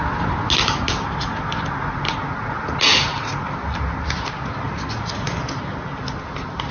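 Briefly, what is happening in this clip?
Toy unboxing handling sounds: scattered light clicks and ticks.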